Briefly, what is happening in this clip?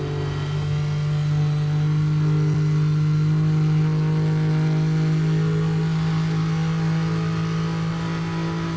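Old Porsche 911's air-cooled flat-six engine running steadily.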